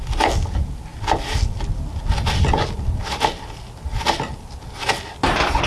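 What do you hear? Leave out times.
A run of knocks, clicks and rubbing from camp-kitchen prep.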